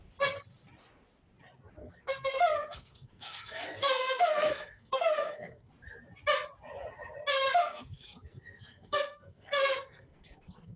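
A dog whining in about a dozen short, high-pitched bursts, some brief and some drawn out to about a second.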